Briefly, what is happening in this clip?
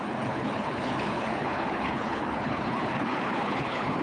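Diesel road train with three side-tipper trailers approaching and passing.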